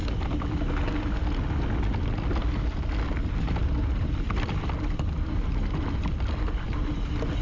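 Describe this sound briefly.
Wind buffeting an action camera's microphone and the tyres of a Trek Remedy full-suspension mountain bike rumbling over a dirt singletrack on a fast descent, as a steady loud rush.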